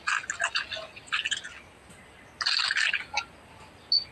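Dry sotanghon glass noodles crackling and snapping in short irregular bursts as they are pulled apart by hand. A brief high chirp sounds near the end.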